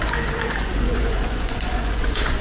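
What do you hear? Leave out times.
Computer keyboard keystrokes and mouse-button clicks, scattered and irregular, over a low steady hum.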